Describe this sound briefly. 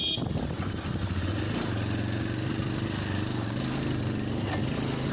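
Motorcycle engine running under way, its pitch rising and falling with the throttle, over a steady rush of wind and road noise.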